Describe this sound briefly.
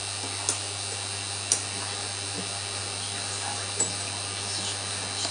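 Home-built punched card reader running: a steady electric motor buzz and hum from its drive and gear train, with a few sharp isolated clicks from the mechanism.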